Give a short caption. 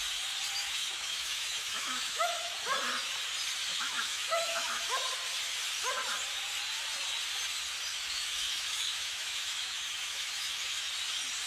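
A large flock of migrating blackbirds calling together as a steady, hissing chatter.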